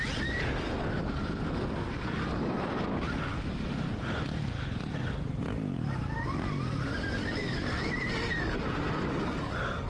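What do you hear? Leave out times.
Motocross bike ridden around a dirt track, heard through an on-board action camera: its drive note rises and falls in pitch again and again as the rider accelerates and backs off, over a steady rush of wind and track noise.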